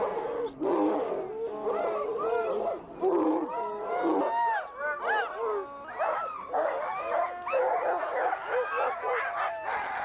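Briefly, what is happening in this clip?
A large chorus of harnessed sled dogs barking, yipping and howling over one another without a break, the clamour of teams straining to run while they wait to start.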